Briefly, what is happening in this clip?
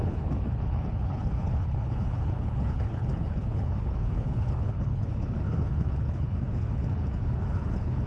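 Two-seater go-kart driving at speed: a loud, steady rush of wind buffeting the kart-mounted microphone, with the kart's motor whining faintly underneath, its pitch drifting slightly.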